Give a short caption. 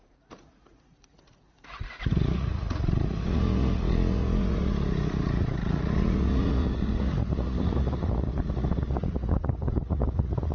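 Motorcycle engine running under way, with its pitch rising and falling as it revs, over a steady rush of riding noise.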